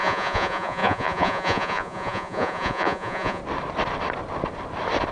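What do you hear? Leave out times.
Footsteps of a person walking outdoors: irregular sharp steps over a steady outdoor hiss.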